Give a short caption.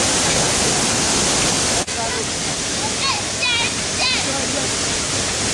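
Loud, steady rush of a waterfall pouring over rocks.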